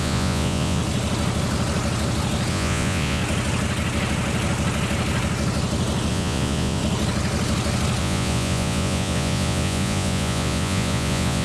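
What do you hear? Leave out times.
Waco YMF biplane's radial engine running steadily at low power while the plane taxis, a fast, even low throb with a steady rushing hiss over it.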